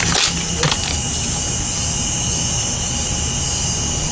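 Paper being ripped up in three quick tears within the first second, the middle one the loudest, followed by a steady high hiss.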